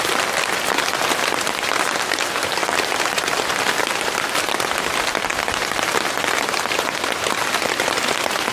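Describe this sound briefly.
Steady rain pattering on a nylon tarp: a dense, even crackle of many small drops with no let-up.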